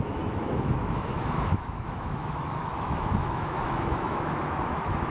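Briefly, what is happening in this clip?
Boeing 787-9 airliner's jet engines on a low approach: a steady rumble.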